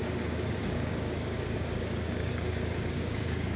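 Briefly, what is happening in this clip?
Steady low hum of a running motor, unchanging throughout, with a few faint sharp clicks.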